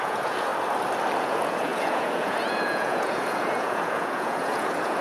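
Steady rush of flowing water. A brief, faint bird call sounds about two and a half seconds in.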